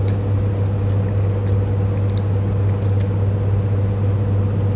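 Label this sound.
hum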